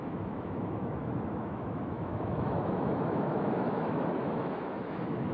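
Steady rush of ocean surf breaking and washing, swelling a little near the middle.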